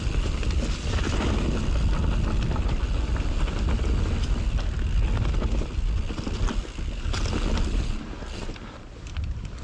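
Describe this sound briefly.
A Nukeproof Mega full-suspension mountain bike riding down a dry dirt trail strewn with leaves: tyres rolling over dirt and leaves, with frequent knocks and rattles of the bike over bumps and a steady low rumble of wind on the microphone.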